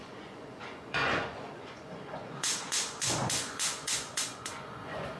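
A stainless pressure cooker set down on a gas hob's cast-iron grate with a single knock, then the hob's spark igniter clicking about eight times, about three a second, as the burner is lit.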